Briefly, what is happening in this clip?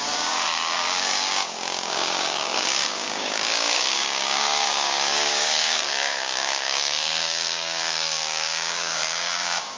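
Several racing quad ATV engines running together, their pitch rising and falling as the riders work the throttle lap after lap.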